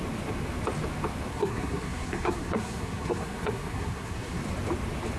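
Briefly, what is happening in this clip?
Scattered light clicks and knocks from small parts being handled during a snorkel install, over steady outdoor background noise.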